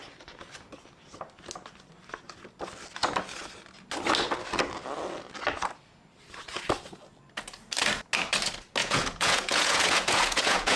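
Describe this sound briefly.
Cardboard model-kit box being opened and unpacked by hand.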